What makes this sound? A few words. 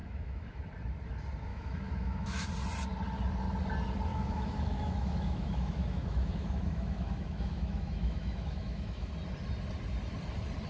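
freight train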